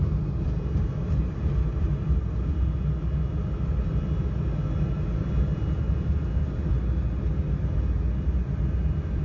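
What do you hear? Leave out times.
Cabin noise of an Embraer E175 on its takeoff roll.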